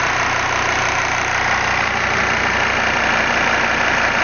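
Volvo Penta inboard boat engine idling steadily, heard up close in the open engine compartment, with an even low pulsing.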